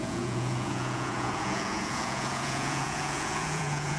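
Diesel four-wheel-drive's engine pulling hard under heavy throttle as it drives through a muddy stream and climbs a steep bank, with water splashing. The engine note holds steady, dips briefly about two seconds in and rises slightly near the end.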